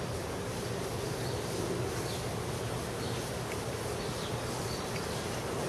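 Outdoor city background: a steady hum with faint, short high chirps now and then.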